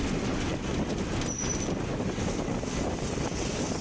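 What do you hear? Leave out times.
Motorcycle taxi running along the road, heard from inside its enclosed cab: a loud, steady engine rumble mixed with road and wind noise.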